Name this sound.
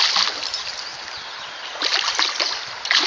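fish splashing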